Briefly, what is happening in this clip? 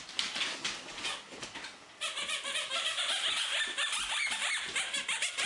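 Squeaky toy hippo squeaked again and again by a Newfoundland puppy biting on it.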